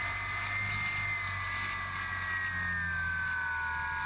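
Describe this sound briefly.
Onboard sound of an E-flite T-34 Mentor RC plane: its electric motor and propeller whine over wind rush, the pitch slowly falling.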